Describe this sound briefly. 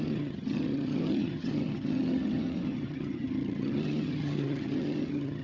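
Pit bike's swapped-in 150cc single-cylinder four-stroke engine revving up and down again and again as the throttle is worked over rough trail, with the bike clattering over roots and rocks.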